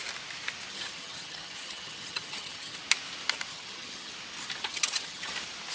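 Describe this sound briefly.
Thin strips of split green bamboo clicking and scraping as they are woven by hand through the ribs of a bamboo basket, in irregular sharp ticks, busiest in two spells.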